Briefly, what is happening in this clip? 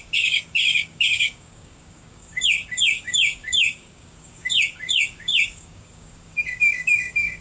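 Small songbird chirping in quick runs of short high notes, bout after bout with brief pauses between.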